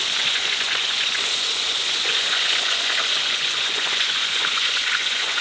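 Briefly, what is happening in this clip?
Katla fish steaks frying in hot oil in a large aluminium kadai: a steady, dense sizzle peppered with small crackles.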